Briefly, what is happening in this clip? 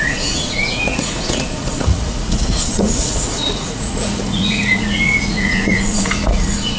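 Small birds chirping in scattered bursts of short twittering calls, with a few soft taps and paper rustles from a hardcover sketchbook being handled and closed.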